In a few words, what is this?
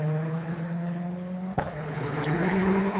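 rally car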